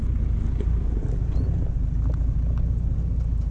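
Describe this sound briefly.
Off-road 4WD ute's engine running at low revs as it crawls over a rutted, rocky track.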